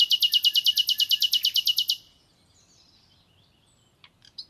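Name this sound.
bird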